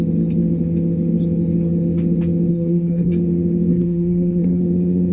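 Steady hum of an airliner heard from inside the cabin while it sits or taxis on the ground, its jet engines idling, with several steady droning tones and no rise in pitch.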